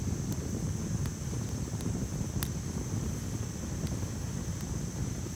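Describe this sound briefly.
Split-wood campfire crackling.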